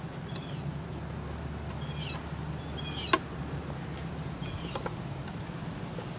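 A bird chirping in short calls about four times, over a steady low hum, with a few small clicks as wires are pushed into the timer's terminal block; the sharpest click comes a little over three seconds in.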